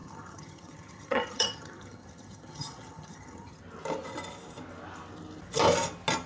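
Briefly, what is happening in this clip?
Water bubbling at a steady boil in a clay pot.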